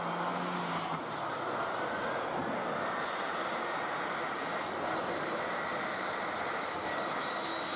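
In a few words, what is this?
jet engine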